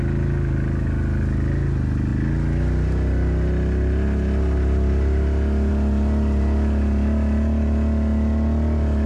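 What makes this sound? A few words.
engine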